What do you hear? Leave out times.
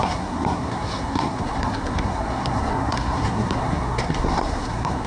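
Rubber handball in a one-wall handball rally: a string of sharp, irregular smacks as it is struck by hand and rebounds off a concrete wall and the asphalt court, over steady background noise.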